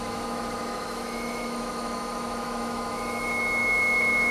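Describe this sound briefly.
Nomura NN-32YB2 CNC lathe running and turning a brass bar, a steady machine hum made of several constant tones.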